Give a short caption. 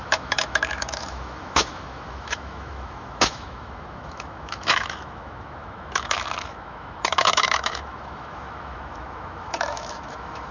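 Aluminium beer cans being stomped and crushed flat under a white leather sneaker on concrete: a series of sharp metallic cracks and crunches.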